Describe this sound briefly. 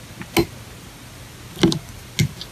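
Scattered small clicks and taps of hands and needle-nose pliers working push-on terminal adaptors on the terminals of a small sealed battery.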